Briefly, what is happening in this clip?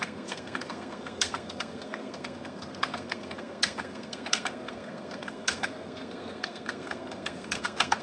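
Typing on a MOFii Sweet wireless keyboard with round keycaps.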